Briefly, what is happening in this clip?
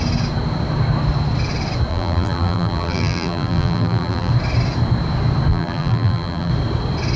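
Night ambience: a steady low hum under a steady high-pitched insect-like whine.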